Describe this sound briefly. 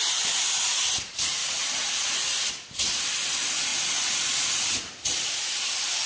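Air-powered gravity-feed paint spray gun hissing as it sprays paint.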